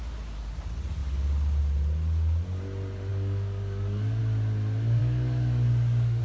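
Small motorboat's engine running under way. It holds at low revs for the first couple of seconds, picks up sharply about three seconds in, climbs higher past the middle, then eases back a little near the end.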